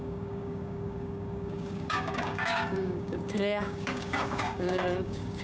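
Empty aluminium drink cans clinking and rattling against one another, a run of sharp metallic clinks starting about two seconds in, over a steady hum.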